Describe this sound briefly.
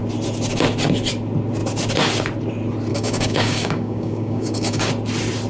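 Large kitchen knife slicing through an eggplant and knocking down onto a plastic cutting board.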